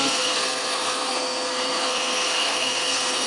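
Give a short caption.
Benchtop jointer-planer running steadily with a hum and a hiss as a hardwood strip is passed over its cutterhead.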